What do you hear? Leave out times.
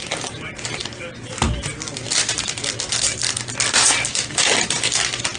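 Trading-card packaging being torn open and handled with gloved hands: irregular bursts of cardboard and wrapper tearing, crinkling and rustling.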